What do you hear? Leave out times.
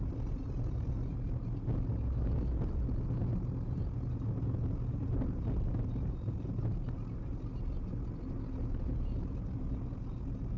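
Steady low rumble of road and engine noise inside a Maruti Suzuki WagonR's cabin while it cruises on a highway.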